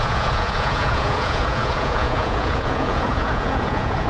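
Car driving at road speed: a steady mix of engine, tyre and wind noise with a constant low rumble.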